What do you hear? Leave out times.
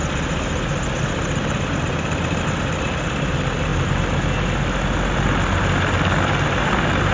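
Bell 430 twin-turbine helicopter starting up on the ground.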